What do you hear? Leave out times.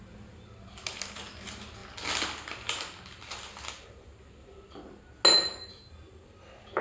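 A glass bowl and a cup being handled on a wooden table: scattered light knocks and rustles.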